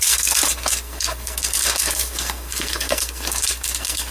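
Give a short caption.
Clear plastic wrappers being peeled off individually wrapped macarons, with cardboard packaging handled at the same time.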